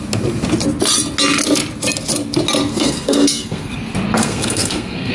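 Irregular clinks, clicks and knocks of hand tools and small metal and plastic parts as an electrical fitting is worked loose from a refrigerator compressor.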